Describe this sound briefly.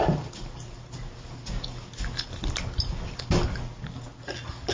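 Irregular light taps, clicks and knocks of handling close to the microphone.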